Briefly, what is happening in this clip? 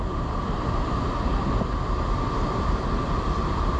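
Steady machinery noise with a constant high whine, mixed with wind rumbling on the microphone, as electric towing locomotives on the lock wall pull the ship forward on cables.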